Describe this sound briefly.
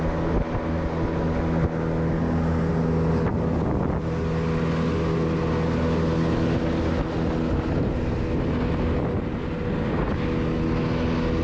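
A fishing boat's motor running steadily at speed, with water rushing past the hull and wind buffeting the microphone. The even engine note wavers briefly a couple of times.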